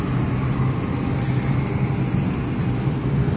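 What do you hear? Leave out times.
Steady rushing air and a constant low hum inside an empty Airbus A321-200 cabin, the sound of the airliner's cabin ventilation and air-conditioning running.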